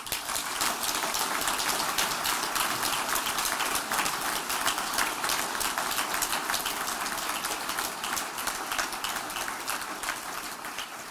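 Audience applauding: many people clapping, starting all at once and thinning out near the end.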